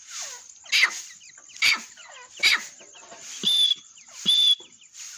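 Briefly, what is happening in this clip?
Caged partridges calling.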